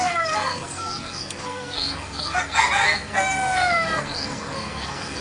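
Domestic chickens calling: two long calls that fall in pitch, one at the start and one about three seconds later. A short harsh burst between them is the loudest moment, and faint small-bird chirps sound throughout.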